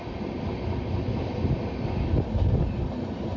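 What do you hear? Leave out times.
Passenger train running at speed, heard from an open coach doorway: a steady rumble of wheels on the rails with some clickety-clack.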